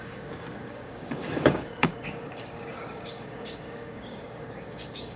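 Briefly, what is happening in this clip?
FX Royale PCP air rifle firing.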